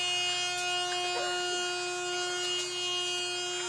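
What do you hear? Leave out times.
A steady buzzing hum on one unchanging pitch, with a few faint ticks over it.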